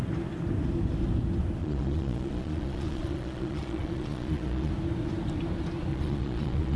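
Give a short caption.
Steady low drone of a lake freighter's engines under way, heard over a dense, uneven rumble of wind.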